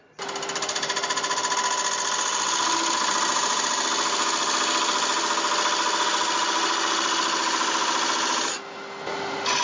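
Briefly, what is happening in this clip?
Hand-held lathe tool cutting into a spinning poplar blank on a wood lathe: a continuous rasping hiss of wood being cut over a steady hum.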